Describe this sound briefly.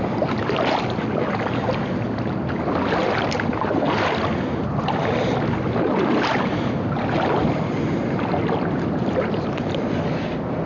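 Wind on the microphone and water lapping at the lakeshore, with a few short knocks and rustles of handling.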